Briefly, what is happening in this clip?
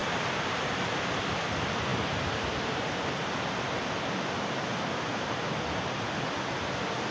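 Steady rushing of river water spilling over a small weir into the pool below.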